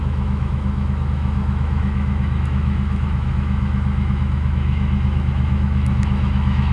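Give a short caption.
Diesel locomotive (an ALCO RSD16 repowered with a GM engine) running steadily as it hauls a train of empty hopper cars and draws closer, growing gradually louder.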